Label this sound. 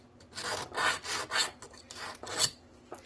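file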